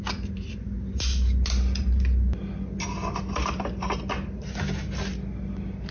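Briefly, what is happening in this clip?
Irregular small clicks, taps and knocks of Q Honey Badger rifle parts and a hex screwdriver being handled during assembly, with a few louder knocks among them. A faint steady low hum lies underneath.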